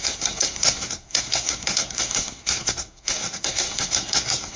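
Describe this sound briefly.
Typewriter typing.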